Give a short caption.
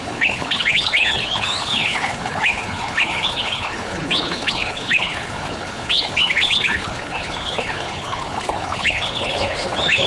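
Many songbirds chirping and twittering in quick, overlapping high-pitched calls, over a faint trickle of running water.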